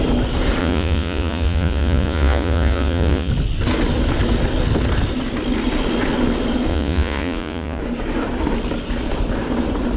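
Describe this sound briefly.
Wind rushing over the camera microphone and the tyres of a Yeti SB140 mountain bike rolling and rattling down a dirt downhill trail, a steady loud noise with a deep rumble.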